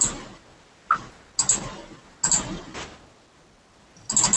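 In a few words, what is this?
computer clicks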